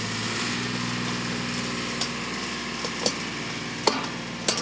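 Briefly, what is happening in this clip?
An engine idling steadily.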